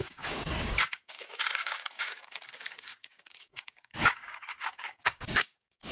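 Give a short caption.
Small clear plastic snap-lid storage boxes and plastic bags of dried hamster treats being handled: plastic knocking and scraping, a treat bag torn open and crinkled, and hard treat pieces rattling into a box. The sounds come in irregular bursts with short pauses.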